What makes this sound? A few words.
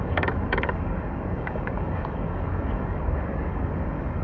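ship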